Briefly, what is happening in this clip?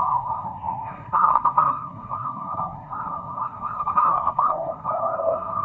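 Zebra dove (perkutut) cooing.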